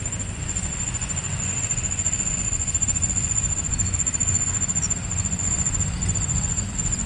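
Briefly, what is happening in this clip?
Outdoor riverbank ambience.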